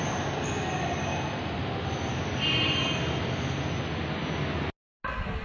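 Wall-mounted oscillating electric fan running with a steady, noisy whir; it cuts off suddenly about four and a half seconds in.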